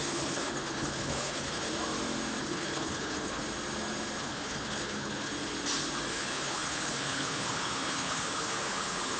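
Hanta AMP-02 automatic carpet washing machine running steadily, its washing carriage travelling over the rug while spraying water onto the foam, a continuous mechanical whir and hiss. A short knock about five and a half seconds in.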